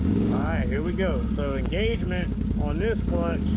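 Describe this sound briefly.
Can-Am Outlander 850 XMR's V-twin engine idling, with an indistinct voice over it at times.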